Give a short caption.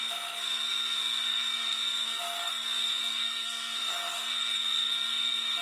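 Metal lathe running steadily with a high whine and a low hum while a boring bar cuts inside a spinning workpiece.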